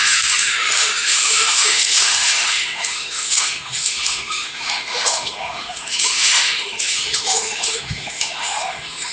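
Clear plastic document sleeves and papers crinkling and rustling as they are handled close to the microphone, with many small clicks and crackles.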